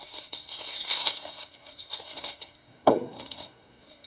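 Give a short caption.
A cardboard hanger box of trading cards being opened and the plastic wrapper around the card stack crinkled and torn off, with many small crackles.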